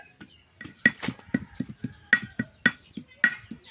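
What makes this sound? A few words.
grinding stone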